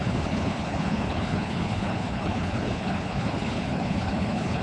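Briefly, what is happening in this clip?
Steady rushing of water pouring over a dam spillway, a continuous low rumble and hiss.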